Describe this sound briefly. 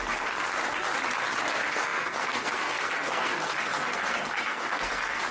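Live theatre audience applauding with dense, steady clapping.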